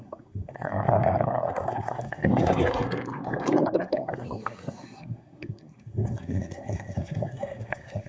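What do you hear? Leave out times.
Scuba diver breathing underwater through a regulator: a short hiss on each inhale.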